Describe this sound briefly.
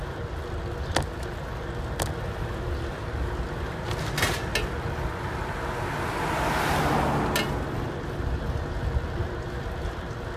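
Steady rumble and road noise of a ride moving along a paved street.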